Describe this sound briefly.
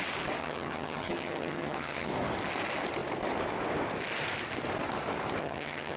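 Fireworks and firecrackers going off all around: a dense, continuous crackle and popping.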